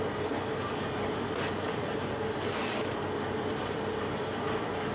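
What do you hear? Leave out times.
Hand tools scraping and digging through oil-bonded casting sand as a mould is broken open, with scattered sharp knocks.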